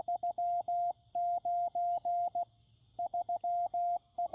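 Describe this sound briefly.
Morse code sidetone from a QRP Labs QCX-mini CW transceiver as it keys a transmission at about 16 words per minute.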